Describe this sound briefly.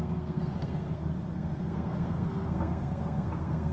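Tata Hitachi crawler excavator's diesel engine running steadily as it digs.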